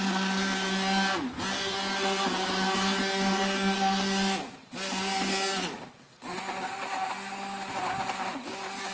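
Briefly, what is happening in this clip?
Handheld stick mixer (immersion blender) running in a bucket of bar laundry soap and hot water, churning it into liquid soap. Its motor runs with a steady whine, and several times its pitch falls and it nearly stops before speeding up again.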